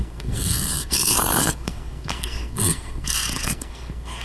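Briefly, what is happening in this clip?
A baby's congested, snuffly breathing.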